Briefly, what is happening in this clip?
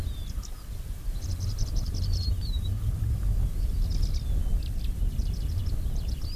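Open-grassland ambience: a steady low rumble, with small birds calling over it throughout in short chirps, quick downward whistles and rapid ticking trills.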